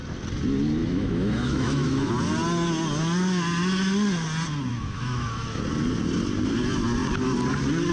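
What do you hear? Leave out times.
Dirt bike engine heard from a camera mounted on the bike, revving hard and easing off again and again while riding the course, its pitch climbing and falling repeatedly.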